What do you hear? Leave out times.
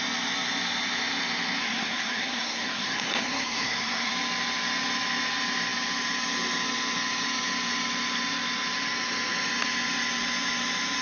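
N scale model diesel locomotive's DCC sound decoder playing a steady engine running sound through its small speaker.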